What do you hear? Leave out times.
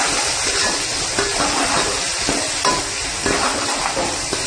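Chopped onions sizzling in hot oil and ghee.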